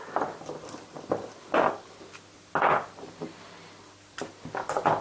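A few separate sharp clicks and clinks of metal hand tools being handled, as Allen keys are picked up and sorted from a folding hex key set on a wooden workbench.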